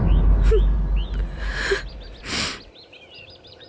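Birds chirping: short high calls scattered through, then a rapid string of repeated chirps near the end. Under them a low rumble fades out about three seconds in, with two brief hissing swells.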